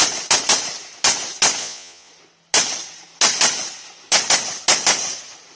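An AR-15-style rifle firing rapid single shots, about a dozen cracks, mostly in quick pairs, each with a short echoing tail.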